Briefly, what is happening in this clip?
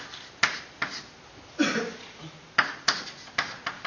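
Chalk tapping and scraping on a blackboard as words are written.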